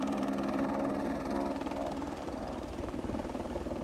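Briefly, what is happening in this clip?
Helicopter flying.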